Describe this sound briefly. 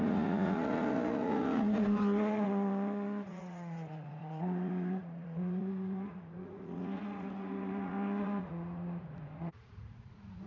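Rally cars driven hard one after another on a gravel stage, including a Ford Escort RS 2000, their engines revving up and dropping back through gear changes. The engine note changes abruptly several times as one car's run gives way to the next.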